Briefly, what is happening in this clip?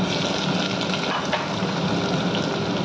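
Chopped onions dropped into hot oil with cumin seeds and green chillies in an aluminium pressure cooker, sizzling steadily as they start to fry.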